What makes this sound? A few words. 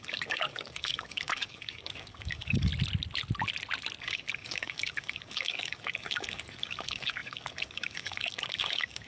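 water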